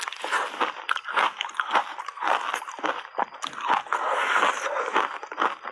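Ice coated in matcha powder being chewed, a fast irregular run of sharp crunches several times a second, with a longer stretch of grinding crunches about two-thirds of the way through.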